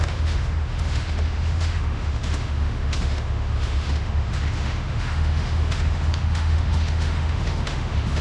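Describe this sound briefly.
Steady low wind rumble on the microphone, with faint footsteps on a paved path.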